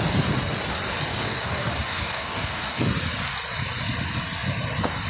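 Wind buffeting the microphone as a low, uneven rumble, over the steady rush of freeway traffic on the bridge overhead.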